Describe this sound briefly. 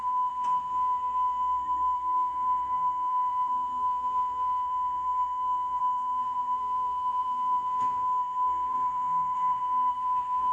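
A steady, unbroken high-pitched tone from a television's speaker during VHS playback that shows only a blank white screen, with a few faint ticks.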